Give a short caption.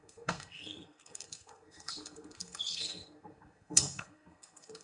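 Instant noodles frying in a pan on a gas stove, with scattered crackles and clicks and short high chirps now and then.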